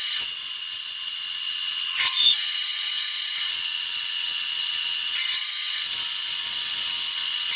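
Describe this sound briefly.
Metal lathe turning an annealed steel bearing roller with a toolpost cutter: a loud, steady machine whine with cutting noise.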